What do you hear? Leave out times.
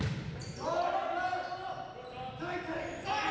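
A volleyball being hit during a rally in a gym.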